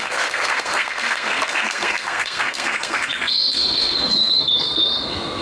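Audience applauding, stopping about three seconds in. A wheeled stage set piece is then rolled across the stage with a high squeal from its casters and a low rumble.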